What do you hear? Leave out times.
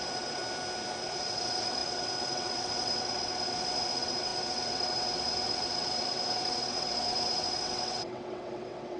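Shaper Origin handheld CNC router running with its dust extractor: a steady whine over a hiss of air.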